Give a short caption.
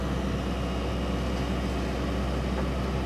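Atlas 1505 M wheeled excavator's diesel engine running steadily under load.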